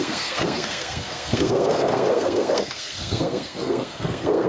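A pack of 1/8-scale brushless electric RC cars accelerating away from the race start. High motor whine rises over a steady rush of noise.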